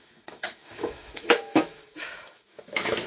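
Kitchen pots and metal utensils clattering and clinking: several separate knocks, some with a short ring, and a busier clatter near the end.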